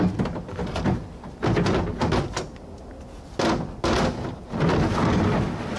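Plastic milk crates being set down and slid into storage cubbies under a plywood platform in a pickup bed: hollow clattering knocks and scraping in several bursts.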